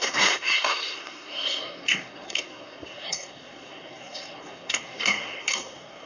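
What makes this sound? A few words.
phone handling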